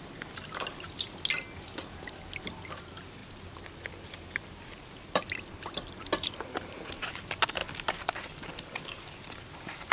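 Water in a stainless steel bowl being stirred by hand as leafy greens are washed: quiet, scattered drips, small splashes and light clinks against the bowl.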